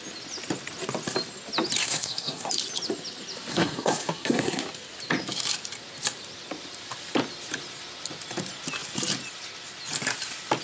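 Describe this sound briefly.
Firewood logs being unloaded by hand: irregular wooden knocks and clatters as logs are lifted off a wooden cart and set down on a wooden handbarrow.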